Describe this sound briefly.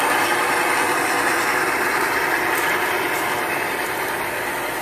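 G-scale model freight train led by a diesel locomotive running past on outdoor track, a steady running sound that slowly fades as the locomotive moves away and the cars roll by.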